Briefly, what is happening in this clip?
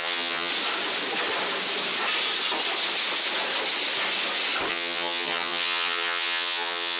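Bucket-chain dredger at work: a loud, steady rattle of the steel bucket chain mixed with water rushing and splashing through the chutes.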